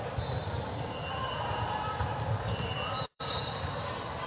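Busy sports-hall ambience: many voices talking and balls bouncing on the courts, with a few short high squeaks. The sound cuts out completely for a split second about three seconds in.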